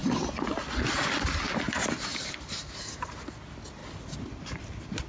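Rustling of the stroller baby nest's fabric with small clicks from its plastic parts and frame as it is handled, busiest in the first two seconds, with one sharp click about two seconds in; quieter handling noises after that.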